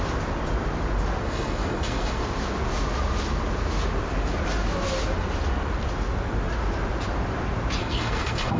Poznan, Gen. Maczka housing estate - sorting garbage
a lady sorting her trash before putting it in the garbage cans. languid Sunday ambience around apartment buildings. high-heeled steps. friend approaches with rolling suitcase at the end of the recording.
Poznan, Poland, March 2014